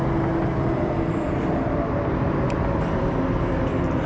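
Steady wind and road rumble on a helmet or handlebar action camera's microphone while riding an electric scooter, with a faint click a little past halfway.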